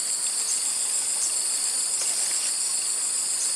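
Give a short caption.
Steady, high-pitched chorus of insects in the vegetation.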